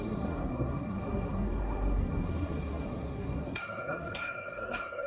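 Luas tram running along the street with a steady rumble, then from about three and a half seconds in its warning gong strikes three times, about half a second apart, each strike ringing on.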